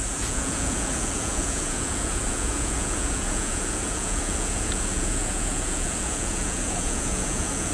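Steady outdoor roadside ambience: an even rushing noise with a constant high hiss on top, unchanging throughout.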